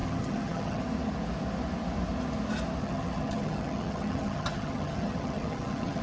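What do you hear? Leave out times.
Steady low machinery hum, with scattered light clicks and taps of a screwdriver and wires being worked in a plastic junction box.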